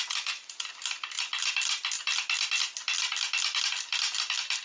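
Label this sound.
metal tools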